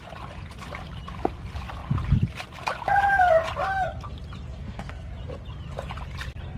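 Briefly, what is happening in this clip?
Hands swishing and squeezing leafy greens in a stainless steel bowl of water, with splashing and trickling.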